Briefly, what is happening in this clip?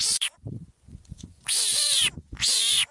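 A frog, gripped in a hand, giving loud distress calls.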